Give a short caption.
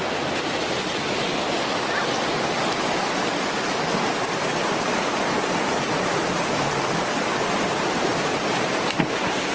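Shallow creek running over rocks: a steady rush of flowing water.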